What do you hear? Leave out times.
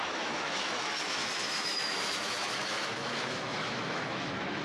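Cessna 510 Citation Mustang's twin Pratt & Whitney PW615F turbofans at climb power, passing overhead just after takeoff.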